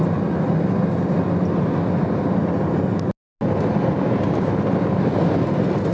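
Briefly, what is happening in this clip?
Steady road noise of a car at motorway speed, heard from inside the cabin.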